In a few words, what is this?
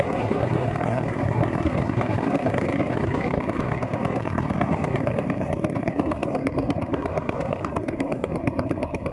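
tractor engine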